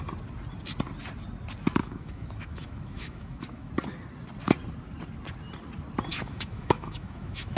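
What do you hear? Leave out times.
Tennis balls struck by racquets and bouncing on a hard court in a short, quick rally.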